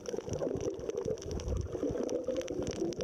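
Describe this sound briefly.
Muffled underwater noise picked up by a camera held underwater while snorkeling.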